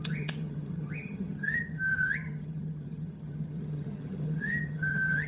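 A clear two-note whistle: a short rising note, then a longer held note that flicks upward at its end. It comes twice, about three seconds apart, over a steady low hum, with a few sharp clicks near the start.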